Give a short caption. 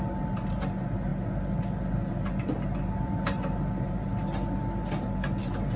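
Socket wrench clicking and tapping on metal as the heat exchanger's securing bolts are tightened: scattered single clicks.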